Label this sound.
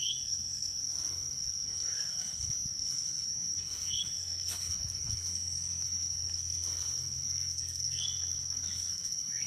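insects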